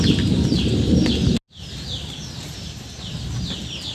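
Songbirds chirping outdoors after rain, a run of short, high, falling notes repeated a couple of times a second. The sound cuts out for a moment about one and a half seconds in, then the chirping goes on a little quieter.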